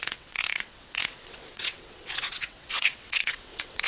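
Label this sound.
hands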